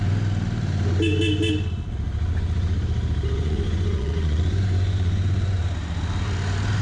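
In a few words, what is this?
motorcycle engine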